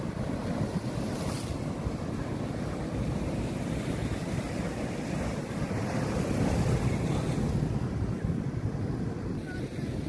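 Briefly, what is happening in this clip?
Stormy sea surf breaking on a rocky breakwater: a continuous rush and wash of water over the rocks, with wind buffeting the microphone.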